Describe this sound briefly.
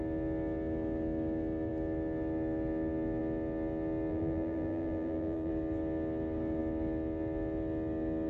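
Steady droning hum of an airliner heard from inside the cabin.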